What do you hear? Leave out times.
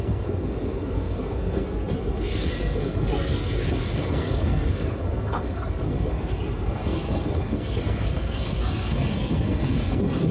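Yoga Express passenger coaches running along the track, heard from an open coach doorway: a steady wheel-and-rail rumble with occasional clicks.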